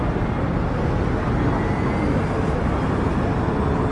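Steady road traffic noise of a city street, an even hum of passing vehicles.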